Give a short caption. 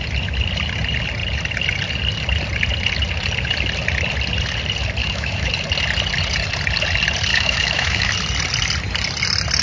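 A noisy blade buzzbait being reeled across the water's surface, a steady rapid churning and gurgling of its knocking blade.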